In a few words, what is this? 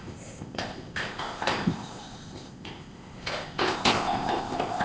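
footsteps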